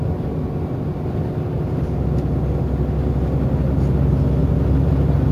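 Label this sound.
bus engine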